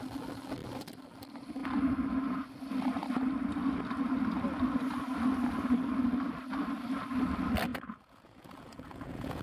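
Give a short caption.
Wind and tyre noise on a bicycle-mounted action camera riding on a wet road: a steady, muffled rumbling drone.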